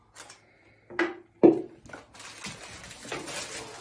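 A spoon knocks against a ceramic mixing bowl three times, the last two loudest. It is followed by steady scraping as oat batter is spread with a spatula in a parchment-lined baking dish.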